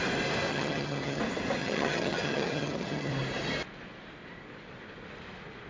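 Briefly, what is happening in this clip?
Freight train of coal hopper cars rolling past close by, steel wheels clattering over the rails.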